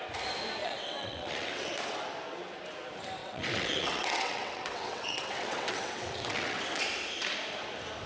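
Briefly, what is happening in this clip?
Squash rally: the ball cracking off rackets and the court walls in a run of sharp hits, with shoes squeaking on the wooden court floor in a large, echoing hall.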